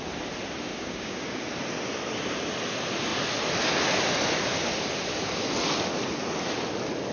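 Ocean surf breaking and washing up the beach in a steady rush of whitewater, swelling louder about three and a half seconds in as a wave comes through.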